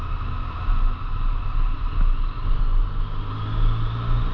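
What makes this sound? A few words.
engine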